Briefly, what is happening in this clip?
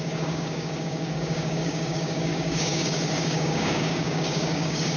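LJT 4D250HLC spiral paper core making machine running.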